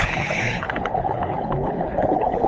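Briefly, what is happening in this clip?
Scuba regulator breathing heard underwater.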